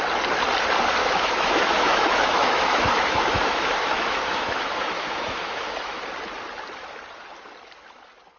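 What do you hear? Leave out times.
Water splashing and running, as from a waterfall pouring into a pool.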